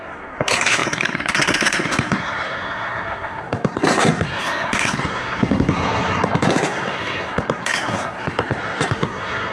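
Automatic gunfire in short bursts of rapid shots, repeating every second or two, with single shots in between.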